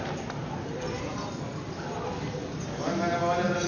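Men's voices chanting a liturgical hymn. The chant is faint and diffuse at first and grows fuller and more sustained about two and a half seconds in.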